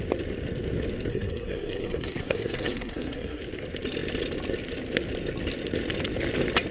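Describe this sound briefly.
Mountain bike rolling fast downhill on a dirt trail: a steady rumble of tyres on dirt and air rushing past, broken by frequent clicks and rattles as the bike runs over bumps.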